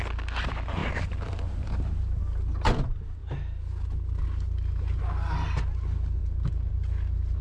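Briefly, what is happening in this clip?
UAZ Patriot's steady low rumble.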